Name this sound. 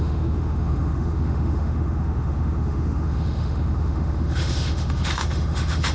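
scratch-off ticket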